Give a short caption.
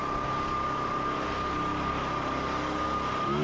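Gas leaf blower running hard with a high fan whine.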